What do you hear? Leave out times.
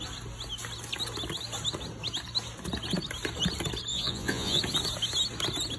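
A brood of about two dozen young domestic chicks peeping all together, a dense stream of overlapping high peeps.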